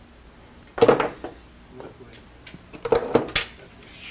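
Light metal clinks and clatter of hand tools being handled: a few sharp knocks about a second in and a quick cluster of them around three seconds in.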